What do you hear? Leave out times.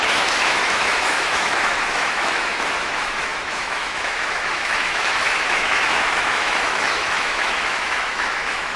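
Audience applauding in a reverberant hall.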